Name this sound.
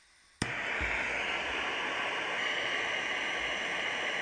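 heat gun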